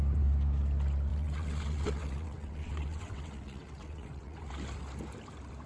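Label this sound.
machine hum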